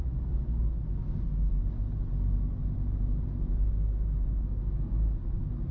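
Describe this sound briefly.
Motorbike engine running while riding along a road, with a steady low rumble.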